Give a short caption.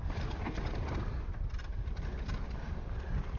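A downhill mountain bike descending a dirt forest trail at speed: steady wind buffeting on the on-board camera's microphone, mixed with tyre noise and the rattle of the bike over the ground.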